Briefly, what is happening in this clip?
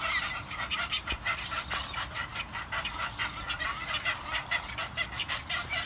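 A roosting colony of egrets and other wading birds calling: a dense, unbroken chorus of many short, overlapping calls.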